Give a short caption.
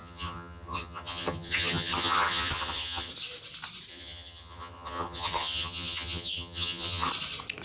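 Close-up eating sounds from a person working through a cooked crab: lip-smacking, sucking meat off the shell and fingers, and chewing, with many short clicks from handling the shell. The sounds come in irregular clusters.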